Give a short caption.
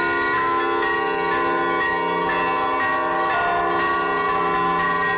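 Russian Orthodox church bells ringing the Easter peal: many bells of different pitches struck together in a continuous, loud ringing.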